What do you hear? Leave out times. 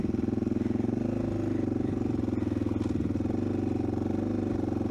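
Single-cylinder engine of an AJP PR7 trail motorcycle running steadily at an even pitch.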